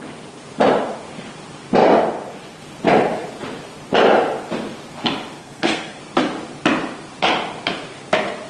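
Hard footsteps echoing through a large empty lecture theatre, slow and spaced about a second apart at first, then quickening to about two steps a second after the middle.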